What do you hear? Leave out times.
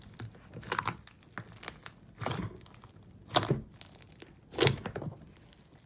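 Slime with chunky pieces mixed in being pressed and squeezed by hand, giving a crackly hiss broken by many sharp clicks and pops.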